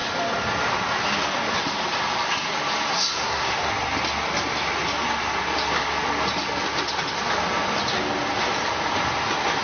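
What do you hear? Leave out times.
Rice vacuum brick packaging machine running: a steady mechanical din with frequent sharp clicks and knocks.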